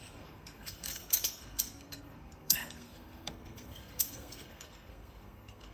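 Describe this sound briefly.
Climbing gear clinking faintly: aluminium carabiners and quickdraws chink and click as the lead climber pulls up rope and clips it into a quickdraw.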